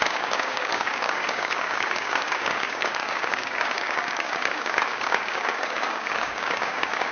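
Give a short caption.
Theatre audience applauding.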